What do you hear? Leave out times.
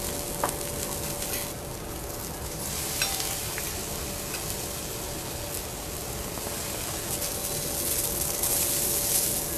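Wagyu beef steaks sizzling on a teppanyaki iron griddle, the hiss swelling and fading. A few sharp clicks of metal spatulas against the griddle and a steady hum run underneath.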